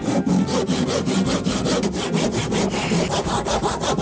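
Handsaw cutting through the wood of an old church pew in fast, even strokes.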